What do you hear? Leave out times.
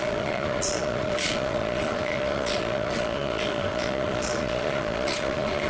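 Steady machine hum with a constant tone, broken by scattered light clicks and taps.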